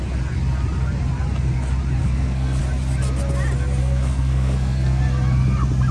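A steady low engine-like hum under faint background voices chattering.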